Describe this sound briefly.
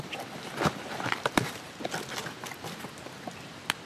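Split-wood fire crackling and popping in a folding fire stand, mixed with the rustle of the plastic bag inside a box of lump charcoal being opened and pieces of charcoal knocking together.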